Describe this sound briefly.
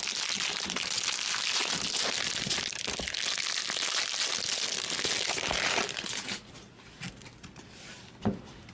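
Wrappers of 2022 Bowman Draft Jumbo baseball card packs crinkling and tearing as the packs are ripped open by hand.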